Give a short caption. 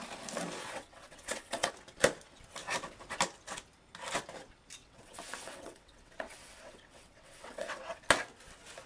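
Cardboard shipping box being unpacked: packing tape slit and torn, cardboard flaps scraped open and plastic packaging crinkling. A run of rustling and scraping is broken by sharp knocks, two of them much louder than the rest.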